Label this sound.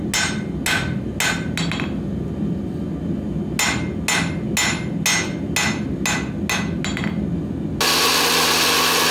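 hammer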